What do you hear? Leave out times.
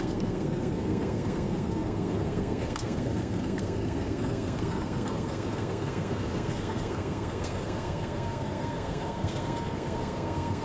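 Cabin noise of a Lisunov Li-2 on the ground after landing: its Shvetsov ASh-62IR nine-cylinder radial engines running at low power in a steady drone, with scattered clicks and rattles throughout.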